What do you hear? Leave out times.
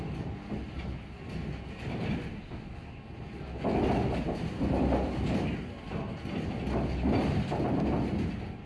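Earthquake simulator playing out a projected magnitude 8.4 Nankai megaquake.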